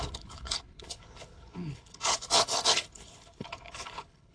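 Hand pruning saw cutting through a bamboo pole: a run of back-and-forth saw strokes, the loudest a little over two seconds in.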